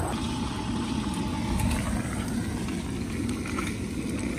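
Bacon frying in a pan on a camp stove: a steady sizzle over a low rushing rumble, with a few faint pops.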